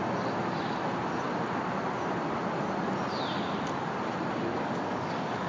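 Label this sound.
outdoor ambience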